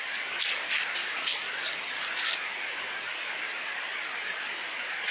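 About six quick soft crackles in dry leaf litter as stone martens move and forage, then one sharper click near the end, over a steady faint hiss.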